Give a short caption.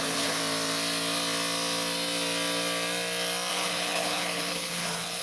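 Pickup truck engine running at high revs under full load as it drags a weight-transfer pulling sled, with dirt spraying from the tyres.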